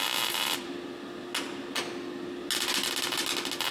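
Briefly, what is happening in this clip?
MIG welder laying short weld runs on the steel gutter join of a 1970 Holden HG ute roof.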